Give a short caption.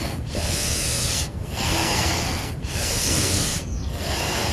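A woman's audible breathing through the nose and mouth.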